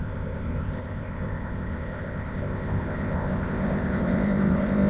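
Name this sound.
tractor engine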